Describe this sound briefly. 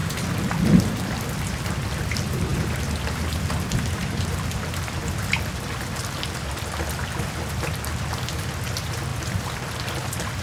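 Rain falling steadily onto a wet paved path, drops splashing on the surface.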